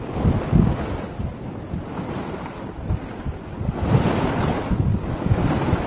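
Gusty wind buffeting the microphone over a steady rush of wind and sea. The rush grows louder about two-thirds of the way through.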